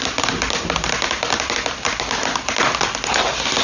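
Long fingernails tapping and clicking on a clear plastic document folder: many quick, irregular taps, with one louder click about three seconds in.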